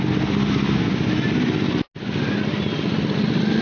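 Motorcycle engine running steadily while riding through a flooded street. The sound drops out completely for an instant about halfway through.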